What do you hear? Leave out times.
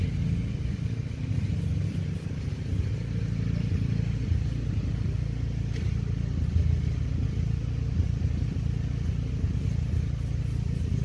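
Steady low motor hum, like an engine running nearby.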